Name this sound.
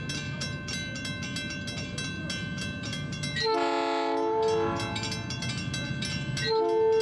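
train horn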